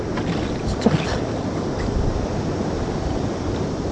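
River water rushing steadily, with a short knock about a second in.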